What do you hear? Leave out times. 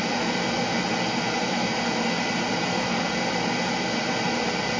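A steady mechanical hum with several fixed tones, like a motor or appliance running without change.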